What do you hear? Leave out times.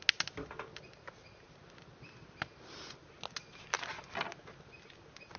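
Plastic food packaging being handled and set down on a wooden cutting board.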